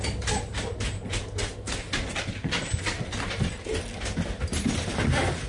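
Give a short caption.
Dogs moving about among young Lycan Shepherd puppies in a whelping box.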